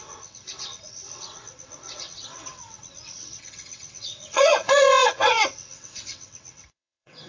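Aseel rooster crowing once about four and a half seconds in, a crow of about half a second in three linked parts, over faint chirping of small birds.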